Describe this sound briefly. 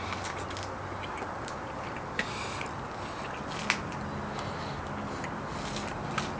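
A man biting into a taco and chewing the mouthful quietly, with a few small clicks over a steady background hiss.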